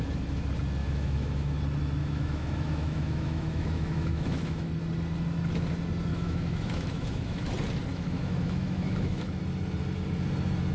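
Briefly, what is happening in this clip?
Dennis Dart SLF bus's engine and loud Voith automatic gearbox heard from inside the saloon under way.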